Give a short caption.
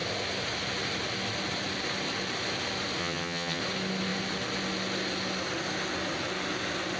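Mix Blend personal cup blender running loudly and steadily, blending sliced bananas with milk into a shake.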